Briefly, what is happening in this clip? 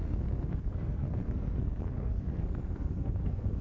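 Wind buffeting the microphone of a moving camera: a loud, steady low rumble.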